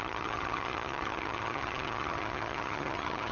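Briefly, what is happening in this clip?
Tractor engine idling steadily with a knocking diesel-like beat.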